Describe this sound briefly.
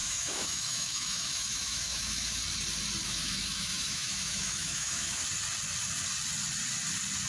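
Steady motor hum of a miniature DC-motor hand tractor driving slowly along.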